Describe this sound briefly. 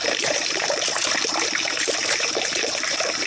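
Water trickling steadily, under a constant high-pitched hum, with scattered light knocks and scrapes of a bamboo pole digging into soil.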